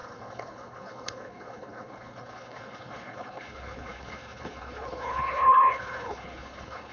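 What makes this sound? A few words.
cat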